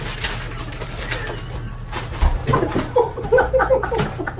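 Papers and envelopes rustling, then from about halfway a quick run of short, breathy, pitched laughs, about five a second, from teenagers laughing, one stifling it behind her hand.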